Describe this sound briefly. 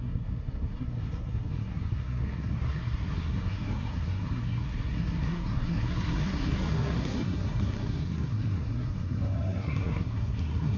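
A Honda SH scooter being ridden through city traffic, with steady engine and road noise.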